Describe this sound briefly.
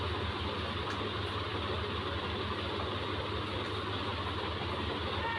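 Steady low hum with an even hiss over it, running without change; no distinct mixing or kneading sounds stand out.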